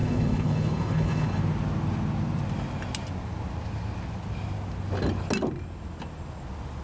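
A vehicle's low engine hum slowly fading away, with a faint click about two and a half seconds in and a quick couple of sharp metallic clanks near the end as the loose brake caliper is shifted and hung on the upper control arm.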